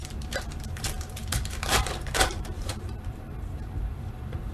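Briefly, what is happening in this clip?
Clear plastic trading-card pack wrapper crinkling in the hands while cards are handled.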